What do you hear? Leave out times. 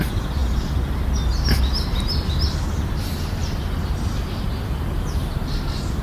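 Outdoor ambience.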